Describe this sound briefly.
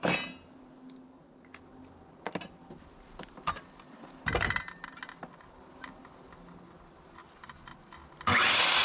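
Corded circular saw cutting through a wooden board.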